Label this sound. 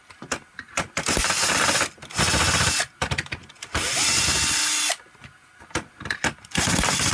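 cordless drill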